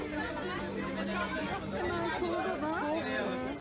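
Crowd chatter: several people talking at once, overlapping voices with no single clear speaker.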